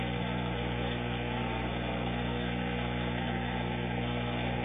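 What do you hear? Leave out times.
Steady electrical hum with a stack of even overtones over a constant hiss. It comes from the webcam's audio feed; no sound of the eruption itself is heard.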